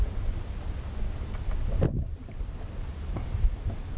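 Wind buffeting the camera microphone: a steady, uneven low rumble.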